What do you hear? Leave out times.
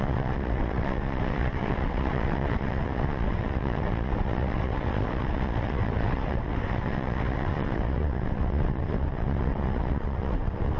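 Loud, steady wind rush buffeting the microphone at road speed, over the running parallel-twin engine of a 2008 Kawasaki Ninja 500R motorcycle.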